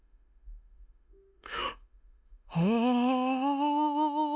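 A man's sharp intake of breath, then a long drawn-out vocal 'ooooh' that rises in pitch and is held with a wavering tremble for about two seconds. It is an exclamation of delight as the broken SD card is read.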